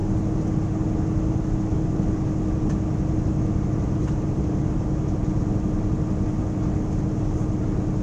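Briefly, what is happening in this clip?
Steady in-cabin driving noise of a moving vehicle: engine drone and road noise from the tyres.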